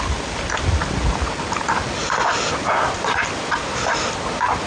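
A person eating noodles: quiet chewing and wet mouth clicks, irregular and busiest from about two seconds in.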